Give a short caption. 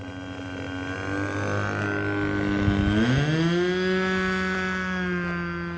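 Radio-controlled model airplane's engine running as the plane makes a low pass, getting louder as it comes near.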